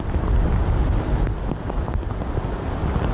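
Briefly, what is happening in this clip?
Steady rushing of fast-flowing muddy floodwater, mixed with wind.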